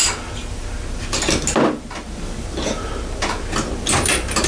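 Metal blower-engine parts and hand tools clinking and knocking on a workbench. There are scattered sharp clinks, the loudest about one and a half seconds in, and a quick run of them near the end.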